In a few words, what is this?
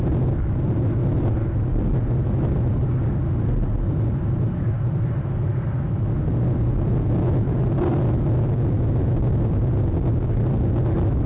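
wind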